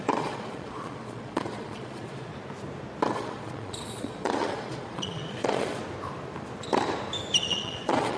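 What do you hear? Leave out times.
A long tennis rally on a hard court.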